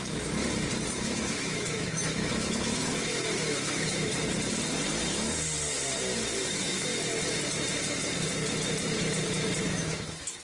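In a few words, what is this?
moped engine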